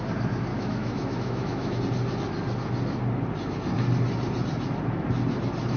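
Wax crayon rubbed over paper in quick, short colouring strokes, a steady scratchy rubbing.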